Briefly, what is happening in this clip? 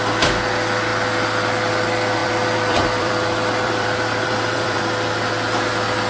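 Neato Botvac D7 Connected robot vacuum running on a hard floor: a steady motor and brush hum with a constant whine, broken by a few faint clicks.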